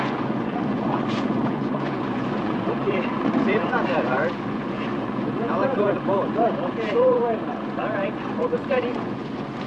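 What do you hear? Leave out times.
Men's voices calling out over wind on the microphone and river water, with a few knocks.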